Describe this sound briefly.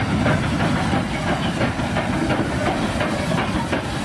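Somerset & Dorset Joint Railway 7F 2-8-0 steam locomotive No. 53808 hauling coaches toward the platform: a steady hiss of steam and rumble of the train growing steadily louder as it draws near.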